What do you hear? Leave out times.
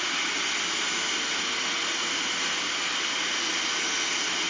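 Airbus A320-214's CFM56 turbofan engines running steadily at low taxi power as the airliner turns and lines up on the runway, a continuous jet whine and rush with no change in thrust.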